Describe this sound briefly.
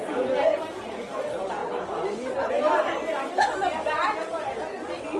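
Indistinct chatter of many people talking at once in a crowded hall, with no single voice standing out.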